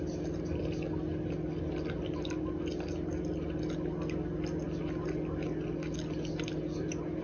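Close-up chewing with many short, wet mouth clicks and smacks as a person eats barbecue with her fingers. A steady low hum runs underneath.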